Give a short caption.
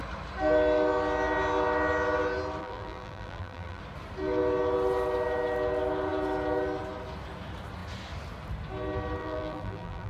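Nathan K3LA three-chime locomotive air horn sounding the grade-crossing signal: long, long, short, long.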